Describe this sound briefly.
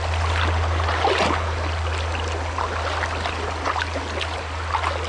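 Shallow river current flowing and gurgling over rapids, a steady rush of water with small scattered ticks and splashes.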